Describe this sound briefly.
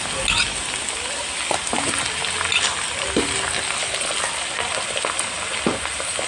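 Onions, green chillies and chopped tomato sizzling faintly in hot oil in an aluminium kadai.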